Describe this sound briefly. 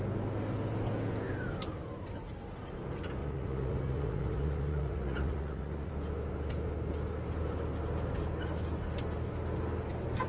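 Truck engine running as the truck drives along a road, heard from inside the cab, with road noise.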